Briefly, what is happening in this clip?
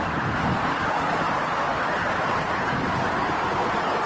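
Steady noise of a moving vehicle, even and continuous.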